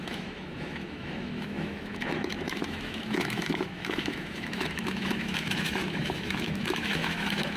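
Hands rummaging through wet dead leaves and mud, with scattered sharp crackles and snaps, over a steady low hum.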